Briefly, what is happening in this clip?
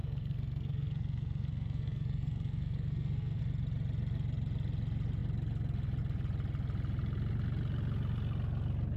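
John Deere tractor diesel engine running steadily under load while pulling a plough through the soil.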